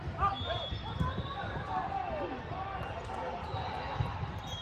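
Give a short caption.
The echoing din of a volleyball game in a big sports hall: voices talking and shouting, sharp smacks of the ball being hit, and short high squeaks of sneakers on the hardwood court.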